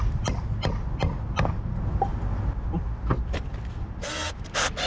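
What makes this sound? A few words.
hammer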